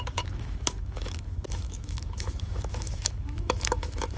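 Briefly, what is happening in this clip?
Fingernails tapping and scratching on a shrink-wrapped metal Pokémon card mini tin: irregular sharp clicks with the plastic wrap crinkling, over a steady low hum.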